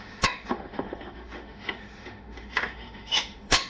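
Table knife cutting through a toasted grilled cheese sandwich on a plate, with a series of sharp clicks and scrapes as the blade crunches the crust and strikes the plate; the loudest click comes near the end.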